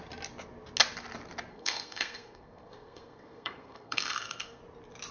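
Crisp microwave-roasted papad (pappadam) cracking and crunching as it is snapped apart by hand and bitten and chewed: a run of sharp crackles and short crunches, the sharpest crack about half a second in.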